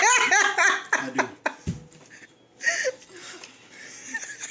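A girl's high-pitched voice in quick rising-and-falling bursts for about the first second and a half. A short dull thump follows about two seconds in, then a brief rustle with a short vocal sound about three seconds in.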